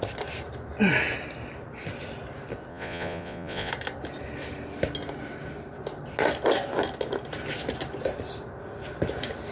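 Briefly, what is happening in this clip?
A bicycle tyre being worked by hand and with a metal tyre lever on its metal rim: irregular clicks, knocks and rubbing as the tyre bead and lever go against the rim.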